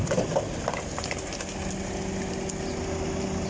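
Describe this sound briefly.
Transit mixer truck's diesel engine running steadily at idle.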